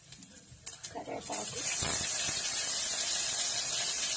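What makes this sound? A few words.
frying oil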